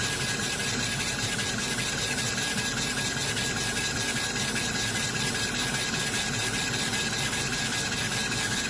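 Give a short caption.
Laser engraver running while raster-engraving a photo into wood: a steady machine whirr of its fans and fast-sweeping gantry, with a constant high whine over it.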